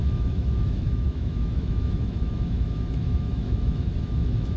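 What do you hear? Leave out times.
Cabin noise inside an Embraer 190 airliner descending on approach: a steady low rumble of its twin turbofan engines and the airflow past the fuselage.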